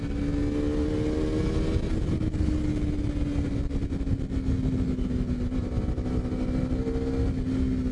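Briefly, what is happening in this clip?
Honda CBR250RR with an SC-Project aftermarket exhaust, being ridden.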